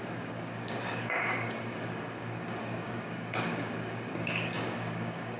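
A drink can set down on a table with a sharp, ringing clink, then another knock and light crackling clicks as a plastic water bottle is picked up. A steady low hum runs underneath.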